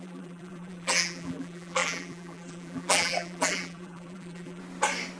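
A person coughing: six short, separate coughs spread over a few seconds, over a steady low hum.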